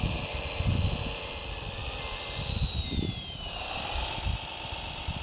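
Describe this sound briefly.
Electric motors and gearing of a 1/14-scale RC Komatsu WA470-6 wheel loader whining as it drives.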